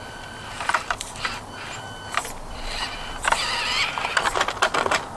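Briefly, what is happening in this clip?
Axial SCX24 micro RC crawler working over a rock: scattered small plastic clicks and tyre scrabbling with a faint high motor whine.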